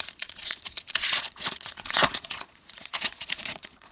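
Foil wrapper of a Panini Contenders football trading-card pack being torn open and crinkled by hand: a run of sharp crackles and rips, loudest about one and a half to two and a half seconds in, dying away near the end.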